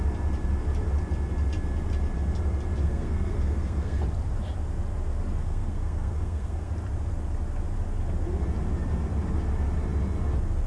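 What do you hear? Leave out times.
Steady low rumble of a McKinna 65 motor yacht's diesel engines running at slow, no-wake speed, heard from the flybridge.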